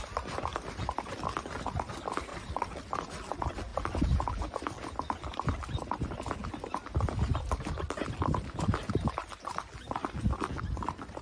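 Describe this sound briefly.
Horse's hooves clip-clopping at a walk on a packed dirt track, a steady run of hoof strikes heard from the saddle.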